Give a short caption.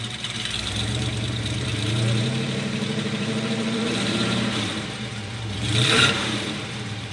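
Built 454 cubic inch big-block V8 running through headers and a side-exit dual exhaust.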